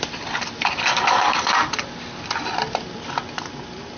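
Light clicks and clinks of handling a small glass vial of steel E-clips and a plastic compartment box: a sharp click at the start, then a cluster of small metallic clinks about a second in, and a few faint ticks after.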